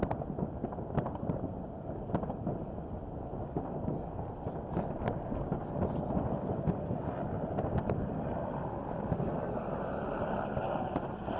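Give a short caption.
Aerial fireworks going off in an irregular, rapid run of sharp bangs over a continuous rumble and crackle, with wind noise on the microphone.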